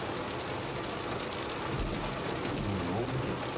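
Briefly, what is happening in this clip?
Steady rain falling on a car's windshield and roof, heard from inside the car.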